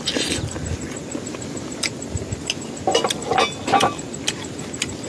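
A person chewing and eating by hand, with scattered wet mouth clicks and smacks, the loudest a little over three and a half seconds in.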